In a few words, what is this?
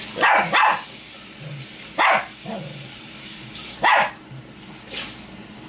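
dog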